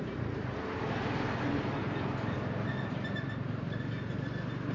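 Motorcycle-towed tuk-tuk driving along a road, heard from its open passenger carriage: a steady low engine hum under continuous road and wind noise.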